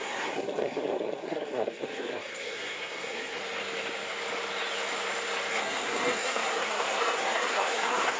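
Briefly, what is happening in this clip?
Caterpillar crawler bulldozer working: its diesel engine runs under load and the steel tracks clatter as the blade pushes soil to cut a V-ditch.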